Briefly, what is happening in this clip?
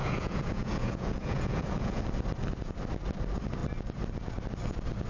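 Car engine and road noise heard from inside the cabin while driving, a steady low rumble without clear gear changes.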